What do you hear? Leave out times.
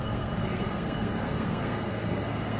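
New York City subway C train running and pulling into a station: a steady rumble of wheels on rail and traction gear.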